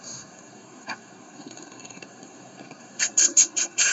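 A bird chirping: a quick run of about five short, high-pitched chirps near the end, after fainter high ticks and a single click earlier.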